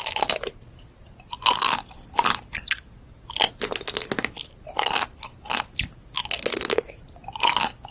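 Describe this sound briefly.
Close-miked biting and chewing of chocolate-coated ice cream bars, the hard chocolate shell cracking and crunching in quick clusters of sharp crackles.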